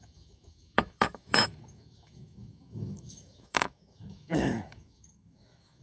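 Sharp metallic clinks and clicks of a chainsaw's chain and guide bar being handled while the chain is taken off: three quick clinks about a second in and another a little before four seconds. A brief drawn-out sound follows soon after.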